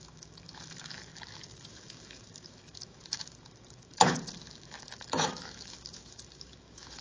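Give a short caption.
Ramen noodles being stirred in a pan over the heat, with a faint, steady sizzle.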